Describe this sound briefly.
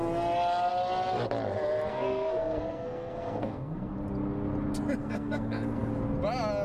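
Car engine accelerating.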